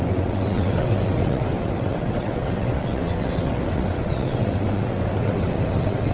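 A few short, faint, falling bird chirps, heard four times, over a steady low hum and outdoor hiss.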